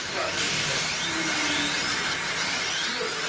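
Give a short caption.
Several electric slot cars with Rush 36/38k-class motors racing around the track: a steady high motor whine with quick rising and falling pitch sweeps over and over as the cars speed up and slow down. Voices chatter underneath.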